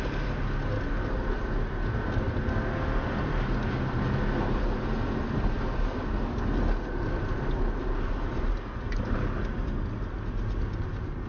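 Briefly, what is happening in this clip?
Porsche 718's engine and tyre noise heard from inside the cabin while driving.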